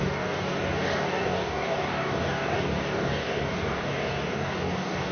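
A Kubota DC70 combine harvester converted into a tiller, its turbocharged 70-horsepower 2403 diesel engine running steadily at high revs under load while it tills a flooded rice paddy.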